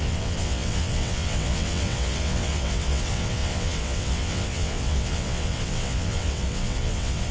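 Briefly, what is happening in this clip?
Steady rumble of a car driving on a rain-soaked road, heard from inside the cabin, with heavy rain on the windshield.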